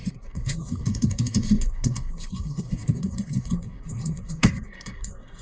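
Quick keystrokes on a computer keyboard, with one sharper, louder key strike about four and a half seconds in.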